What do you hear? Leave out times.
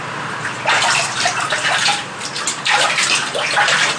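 Water splashing and sloshing in a stainless steel sink as a cat is washed by hand.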